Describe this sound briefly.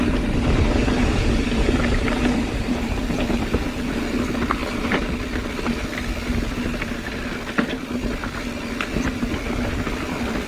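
Mountain bike being ridden on a dirt trail: wind rushing over the microphone, with the tires rolling along with a steady hum and scattered small rattles and clicks.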